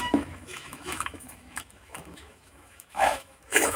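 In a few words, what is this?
chewing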